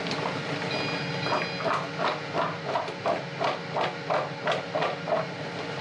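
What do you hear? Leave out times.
Diced raw potatoes being shaken and tossed in a bowl to coat them with curry spices.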